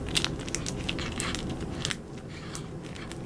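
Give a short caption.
Crinkling and crackling of a small paper silvervine sachet as it is handled and a cat bites and chews at it, in irregular clusters of sharp crackles over a steady low background rumble.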